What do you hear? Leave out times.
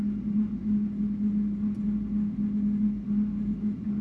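Cabin noise of a Boeing 777-300ER standing still with its engines idling: a steady drone with one strong low hum.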